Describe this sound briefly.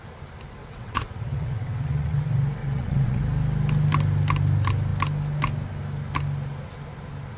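Hands handling a MacBook with a vinyl skin on its palm rest: rustling and scraping as they rub and press it.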